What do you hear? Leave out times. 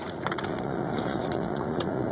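Crinkling and crackling of a laminated MRE ration pouch as it is handled, torn open and tipped out, with many sharp clicks throughout. The small hard cookies inside rattle out onto a foam tray.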